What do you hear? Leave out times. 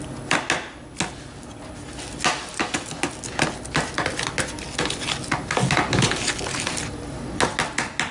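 Metal spoon mashing and mixing soft vegetable-and-liver mash in a plastic tub: irregular clicks and scrapes of the spoon against the plastic, with quick runs of strokes.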